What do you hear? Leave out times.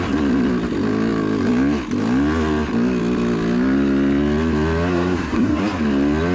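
2005 Yamaha YZ250 two-stroke dirt bike engine under load on a hill climb, revving up and down over and over as the throttle is worked.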